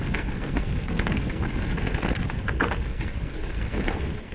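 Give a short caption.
Wind buffeting an action camera's microphone on a mountain bike descending fast, with tyres crunching over loose gravel and stones and the bike rattling over the bumps in many short knocks.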